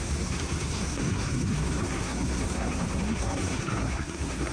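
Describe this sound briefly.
Steam train hauled by an LMS Black 5 locomotive running along the line.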